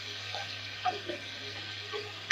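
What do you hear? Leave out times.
Wooden spatula stirring diced potatoes and tomatoes in a stone-coated nonstick wok. It gives about seven irregular knocks and scrapes against the pan.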